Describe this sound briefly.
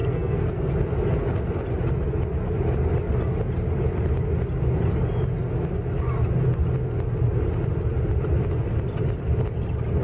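Car driving at low speed: steady engine hum and tyre rumble on asphalt.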